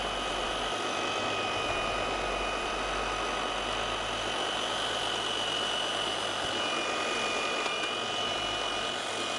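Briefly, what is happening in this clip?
Cordless EGO Power+ pole hedge trimmer running: its electric motor spins up with a rising whine and runs steadily, trimming the top of a conifer hedge.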